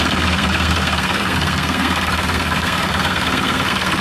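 Freshly rebuilt Maruti Suzuki Super Carry two-cylinder diesel engine idling steadily just after being started. Its running note is even, and the mechanic judges the engine noise to be all correct.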